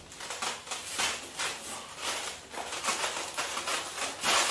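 Plastic wrapping bag rustling and crinkling, with the foam packing cap scraping against it, as the packaging is worked off a boxed air compressor. The rustling comes in uneven bursts and is loudest near the end.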